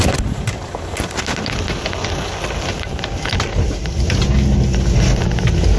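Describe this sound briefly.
4x4 off-road vehicle driving over a rough dirt track: a low engine and tyre rumble with scattered sharp knocks and rattles.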